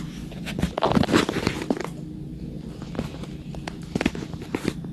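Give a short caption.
Rolled diamond painting canvas, covered in clear plastic film, being unrolled and flattened by hand.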